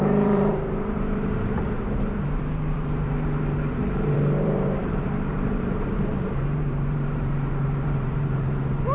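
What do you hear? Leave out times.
Ford Mustang's 5.0 V8 engine and exhaust droning steadily, heard from inside the cabin while cruising. The engine note rises briefly a few times as the car accelerates.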